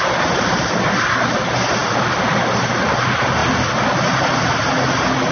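Pontoon boat's outboard motor running steadily under way, a low hum under a constant rush of wind and water.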